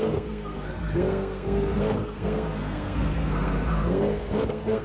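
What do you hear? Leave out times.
A car engine running and revving, its pitch rising and falling a few times, with many sharp cracks along with it.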